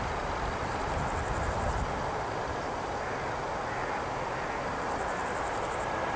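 Insects chirring in the grass in two bouts of fast, even pulses, high-pitched, about a second in and again about five seconds in, over a steady rushing background noise.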